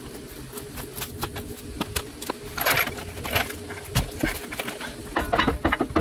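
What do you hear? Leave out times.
Scattered metallic clinks and knocks of parts and hand tools being handled at a motorhome's rear wheel.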